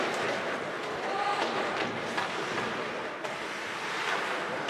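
Ice hockey play on a rink: a steady scraping hiss of skates on the ice with scattered sharp clacks of sticks and puck.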